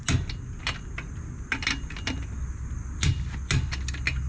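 Sharp metallic clicks and clinks, about a dozen at irregular spacing, from a torque wrench and socket working the lug nuts on a heavy RV front wheel as they are tightened to 150 foot-pounds.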